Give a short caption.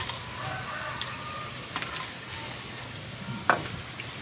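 Sounds of eating by hand from shared dishes: scattered light clicks and taps of dishes and utensils and soft crackle of grilled fish being pulled apart.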